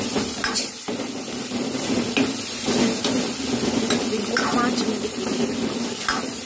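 Steel ladle stirring and scraping green peas through sizzling masala in a metal kadhai, the oil frying steadily, with a sharp click of the ladle against the pan every second or two.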